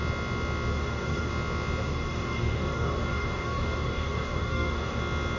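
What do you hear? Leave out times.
A 30-year-old Rheem 1.5-ton air conditioner condensing unit running: steady hum of the compressor under the even noise of the condenser fan blowing, with no change in pitch or level.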